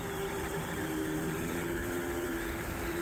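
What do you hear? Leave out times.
1986 Polaris Scrambler 250 three-wheeler's two-stroke engine running while under way, with wind rush.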